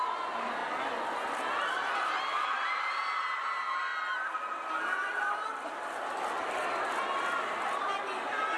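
A crowd cheering and calling out, many high-pitched voices overlapping.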